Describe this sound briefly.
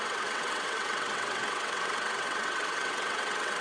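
Cine film projector running: a steady mechanical whir and clatter with a constant high-pitched tone running through it.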